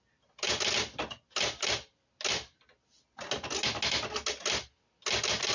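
Electric typewriter being typed on: quick runs of rapid key strikes, each run a second or less long, with short pauses between them.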